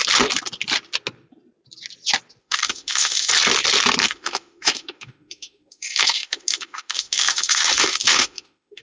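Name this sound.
card packs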